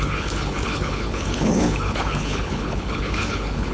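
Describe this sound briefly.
An American bulldog and a puppy play-fighting, panting, with several short growls scattered through.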